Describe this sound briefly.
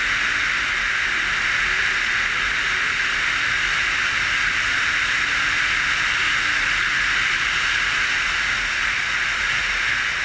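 Steady rushing wind noise over a helmet-mounted camera on a 600 cc motorcycle cruising at road speed. The engine is a faint hum underneath, drifting slowly in pitch.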